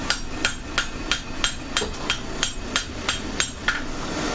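Hand hammer striking a red-hot steel bar held in a U-shaped block on an anvil, with light, even blows about three a second, drawing the bar's edges out thinner.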